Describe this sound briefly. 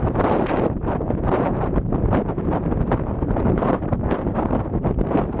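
Loud wind noise buffeting the microphone of a camera carried on a moving mountain bike. Frequent short knocks and rattles come through from riding over a bumpy dirt and gravel track.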